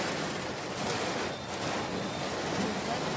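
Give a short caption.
Steady rush of wind and water: heavy monsoon rain and sea waves surging over a flooded seafront road, with wind buffeting the microphone.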